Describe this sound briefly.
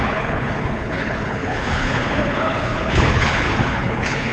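Ice hockey play heard up close: sharp cracks and thuds of sticks, puck and players against the boards over a steady hiss of skates on ice.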